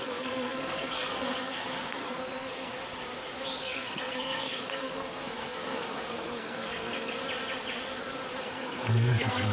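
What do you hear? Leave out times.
Jungle insects droning steadily in a continuous high-pitched chorus.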